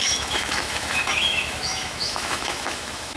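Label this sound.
football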